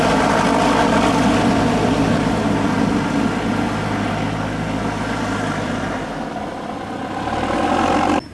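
Socata Rallye 110 ST light aircraft's piston engine running as the plane taxis away, fading gradually and swelling a little before cutting off suddenly near the end.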